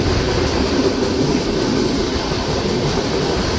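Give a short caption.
Steady rumble and rattle of Indian Railways passenger trains running at speed on adjacent tracks. The wheels run on the rails while an express's sleeper coaches pass close alongside.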